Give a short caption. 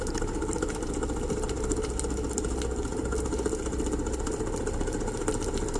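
Steady low motor-like hum picked up by an underwater camera's microphone, with a few faint clicks.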